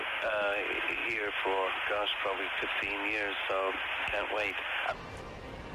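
A voice speaking, thin and cut off at top and bottom as over a phone line or radio, ending about four and a half seconds in; a low steady background noise is left after it.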